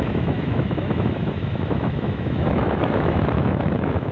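Steady wind rush on the microphone mixed with the running noise of a moving vehicle.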